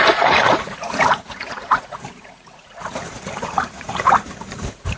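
Pharaoh Hound splashing through shallow lake water; a loud run of splashes stops under a second in, followed by a few faint scattered splashes as the dog stands and shifts in the water.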